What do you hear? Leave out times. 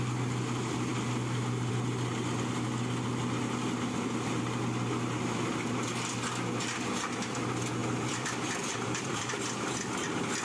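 Turbocharged Mahindra Arjun Novo 605 tractor's diesel engine running steadily under load at about 1500 rpm, driving a straw reaper through wheat stubble.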